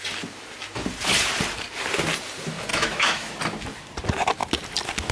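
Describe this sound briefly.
Handling noise from a phone being moved against clothing.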